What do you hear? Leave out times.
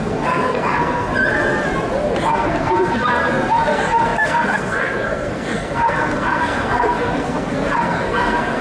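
Dogs yipping and barking in short, high-pitched calls over and over, over steady crowd chatter.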